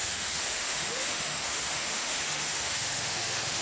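A vehicle's engine running steadily under a loud, even rushing noise of moving through a flooded street.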